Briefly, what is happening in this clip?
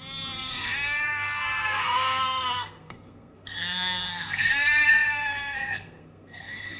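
Sheep bleating over and over.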